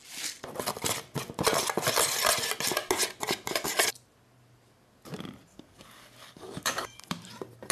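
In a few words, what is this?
spoon and bowl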